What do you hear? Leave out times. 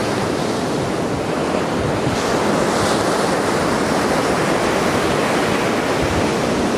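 Ocean surf breaking on a beach: a steady rushing wash of waves that swells and eases as each wave comes in, with wind buffeting the microphone in low thumps.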